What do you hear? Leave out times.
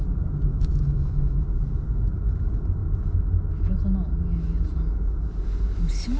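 A car driving slowly, its engine and tyre noise heard as a steady low rumble inside the cabin.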